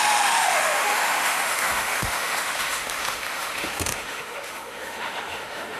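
Studio audience applauding, the applause slowly dying away, with a couple of short knocks about two and four seconds in.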